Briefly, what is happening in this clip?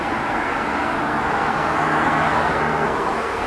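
City street traffic.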